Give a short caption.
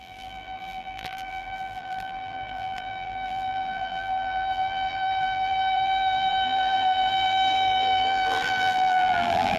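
Locomotive horn of a Rajdhani Express sounding one long, steady note as the train approaches at high speed, growing louder.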